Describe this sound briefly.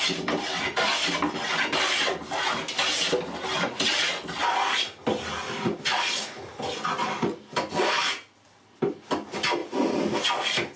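Hand plane taking shavings off a wooden board, stroke after stroke.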